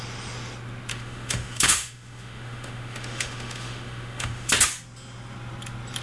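Pneumatic 18-gauge stapler firing twice, about three seconds apart, driving 1-inch staples through a half-inch plywood back panel into a cabinet box, over a steady low hum.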